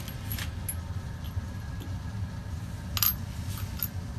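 Light clicks and clinks of small metal airbrush parts and glass jars being handled: a few sharp taps with a high ring, about half a second in and again past the middle, over a steady low hum.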